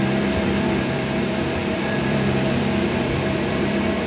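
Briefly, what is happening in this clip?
Three Suzuki 250 HP V6 four-stroke outboard motors running at full throttle, a loud, steady drone of several held tones over a rush of noise.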